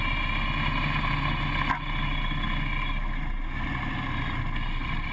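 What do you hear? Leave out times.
Harley-Davidson police motorcycle's V-twin engine running at low speed, heard from a camera mounted on the bike, its pitch rising and falling as the throttle is worked.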